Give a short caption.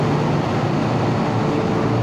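An MTR M-Train electric multiple unit standing at the platform with its doors open: the steady hum of its onboard equipment, with a low drone underneath.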